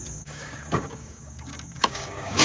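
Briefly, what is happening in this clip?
A few clicks from the switch box.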